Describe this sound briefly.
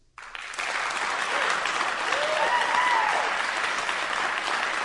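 Crowd applauding.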